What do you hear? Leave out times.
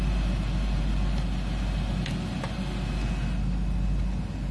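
Steady low whirring hum of a running Epson EB-X11 projector's cooling fan.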